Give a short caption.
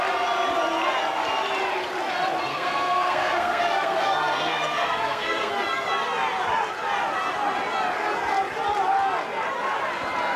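Rugby league crowd in the stands: many voices shouting and chattering over one another at a steady level, with no single voice standing out.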